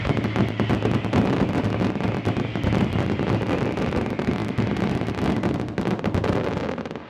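Display fireworks firing a dense closing barrage: a rapid, continuous stream of shell bursts and crackling reports from aerial shells and ground effects, thinning out near the end.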